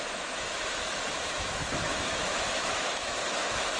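Fast river water rushing steadily over rapids, a continuous hiss.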